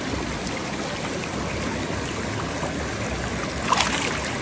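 Small mountain trout stream flowing steadily over rocks. About four seconds in comes a short, loud splash as a trout is let go into the water by hand.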